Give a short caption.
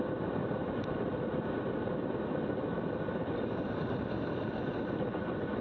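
Steady wind rushing over a Garmin VIRB action camera's microphone as a road bike descends a mountain highway at speed, with a couple of steady tones running through it.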